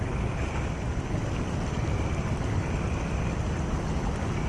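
Steady low rumbling noise on the camera microphone, with frogs faintly chirping in short calls about every second.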